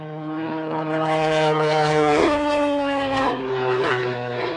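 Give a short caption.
Extra 330 aerobatic plane's piston engine and propeller droning overhead as it manoeuvres, the pitch rising and falling with power and speed.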